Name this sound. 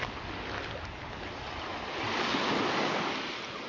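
sea waves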